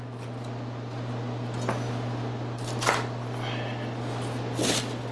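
A chef's knife (a Shun 8-inch) making three light cuts or knocks on a cutting board, spaced a second or two apart, as vegetables for a mirepoix are broken down. A steady low hum runs underneath.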